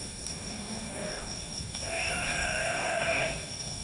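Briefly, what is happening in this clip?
Hungry cat meowing.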